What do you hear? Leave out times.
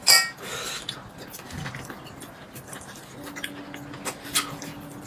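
Chopsticks and spoons clinking against ceramic bowls and plates during a meal.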